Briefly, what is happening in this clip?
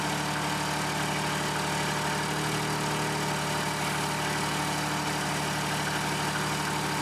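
Boxer mini skid steer's engine running steadily at constant speed while its hydraulics work a Bradco 3265 backhoe attachment, the boom and bucket moving.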